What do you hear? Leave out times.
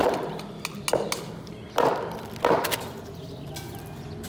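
Butcher's cleaver chopping goat meat on a wooden log chopping block.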